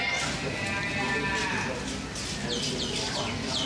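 An animal's drawn-out, wavering cry trails off in the first moment. After it comes a run of short, high chirps, each falling in pitch, several a second.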